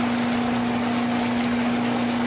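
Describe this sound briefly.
Steady low machine hum that holds one pitch throughout, with a faint high-pitched whine above it.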